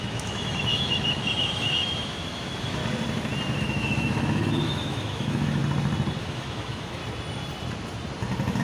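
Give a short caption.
Steady low rumble of city traffic, swelling louder a few times, with short high-pitched chirps now and then.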